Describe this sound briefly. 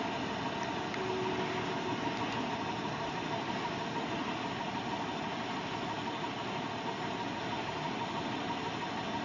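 Steady low rumble and hiss like an engine idling nearby.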